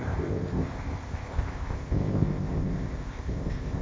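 Wind buffeting the microphone aboard a small sailboat under way, a steady low rumble, with the wash of choppy water along the Bruma 19's hull.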